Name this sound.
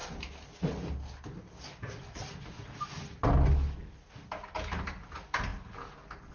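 door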